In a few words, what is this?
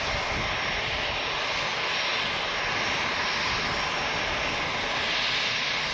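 airplane engine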